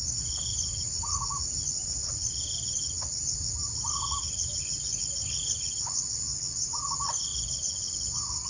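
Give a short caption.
Steady high-pitched insect chorus of crickets or cicadas.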